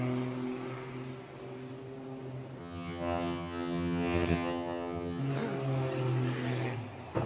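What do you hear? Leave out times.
Small aircraft's engine running loud, its pitch sliding up and down as the plane dives.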